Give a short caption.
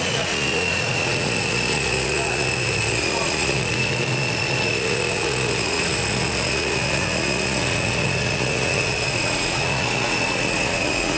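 Hand-held electric power tool running steadily while pressed into a wall, a continuous motor whine with one high, steady tone.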